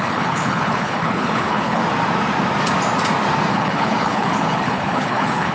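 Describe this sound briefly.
Steady hum of road traffic, with a few sharp knocks.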